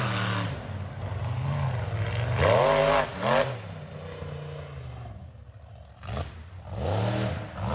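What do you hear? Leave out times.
Rock racing buggy engine running hard under load.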